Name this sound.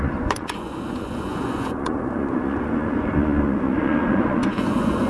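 jet airliner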